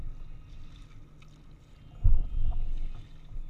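Low thuds and rumble picked up through the deck of a Feathercraft folding kayak as it is shifted and set down on a concrete boat ramp, the loudest thump about two seconds in.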